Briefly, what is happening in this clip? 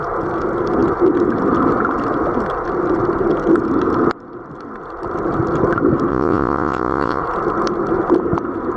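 Muffled rushing and sloshing of seawater picked up by a camera held just under the surface, with short wavering gurgles. It drops away suddenly several times.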